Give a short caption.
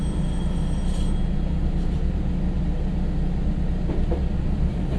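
KTR700 diesel railcar under way, heard from inside the passenger cabin: a steady low engine drone mixed with the rumble of wheels on the rails.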